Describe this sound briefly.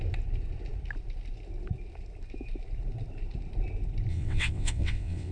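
Underwater sound picked up by a camera in its waterproof housing: a steady, muffled low rumble of water with scattered clicks and ticks.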